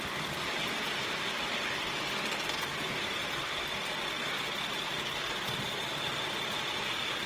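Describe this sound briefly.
LBSC Heilan Lassie 3.5-inch gauge live steam locomotive running at speed. The wheels rush on the rail and the exhaust blows steadily, with a constant hiss high in the sound.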